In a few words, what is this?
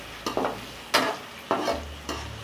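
frying onions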